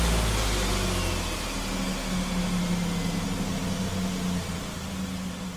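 A motor vehicle engine running steadily at a low idle, growing quieter near the end.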